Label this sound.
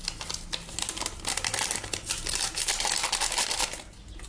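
paper packet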